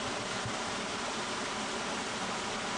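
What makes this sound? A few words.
river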